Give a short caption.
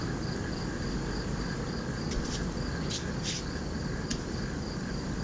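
Crickets chirping steadily in a fast, even pulsing trill over a low background hum, with a few faint clicks.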